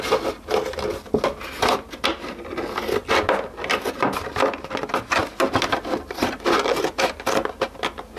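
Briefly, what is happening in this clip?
Scissors cutting through a plastic milk bottle.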